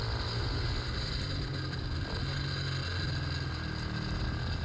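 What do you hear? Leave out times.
Small motorcycle engine running under way through an exhaust packed with steel wool as a makeshift muffler. Its pitch rises and falls several times with the throttle.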